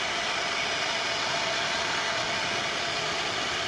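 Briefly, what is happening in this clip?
CNC router spindle running while its small bit carves a relief pattern into a solid wood panel: a steady machine whine over the hiss of cutting.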